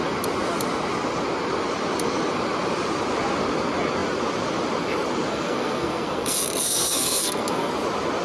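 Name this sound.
fishing reel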